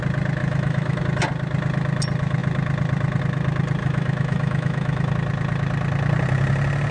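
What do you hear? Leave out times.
The three-cylinder 1.4-litre Yanmar diesel of a John Deere 770 compact tractor idling steadily.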